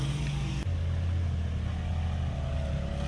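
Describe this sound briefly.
Off-road 4x4 engines running and revving as vehicles work through deep mud, the engine pitch rising and falling.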